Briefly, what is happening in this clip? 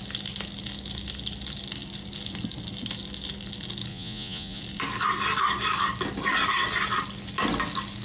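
Oil and butter sizzling and crackling as they heat in a kadai.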